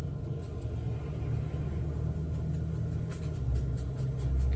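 A low steady rumble, growing slightly louder near the end, with faint soft ticks in the second half.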